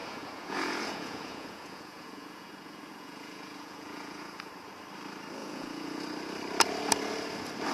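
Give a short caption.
2019 Yamaha WR450F's single-cylinder four-stroke dirt bike engine running at low, fairly steady revs on a trail, with a couple of brief swells in revs.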